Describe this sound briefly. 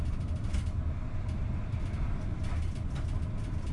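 AVG Stadtbahn light-rail train running along the line, heard from the driver's cab. It makes a steady low rumble of wheels on rail, with a faint whine and scattered light clicks.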